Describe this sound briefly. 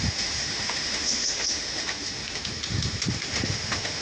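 Young Etawa goats eating banana from a hand at a bamboo pen: soft low knocks and chewing.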